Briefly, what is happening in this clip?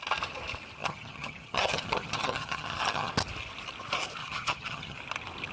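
Steel spade digging in soil: repeated scraping thrusts of the blade into earth and grit, with scattered sharp knocks as it strikes stones, and loose dirt shifting as it is lifted.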